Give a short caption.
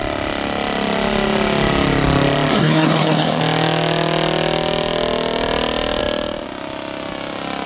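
Kolm 65 cc four-stroke engine of a large-scale radio-controlled Demoiselle model aircraft running in flight.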